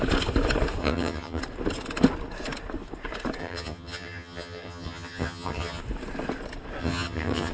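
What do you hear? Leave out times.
Mountain bike riding fast down a dirt forest trail: tyres rumbling over dirt and roots.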